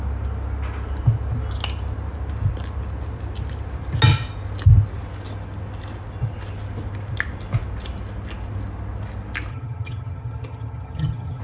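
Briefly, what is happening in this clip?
A person eating rice and smoked fish with a spoon and fork: chewing, with scattered light clicks of the utensils on a plate.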